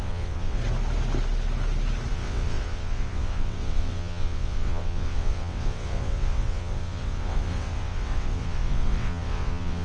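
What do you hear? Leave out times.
Off-road vehicle driving slowly along a muddy lane: a steady low rumble of engine and tyres, with wind buffeting the microphone.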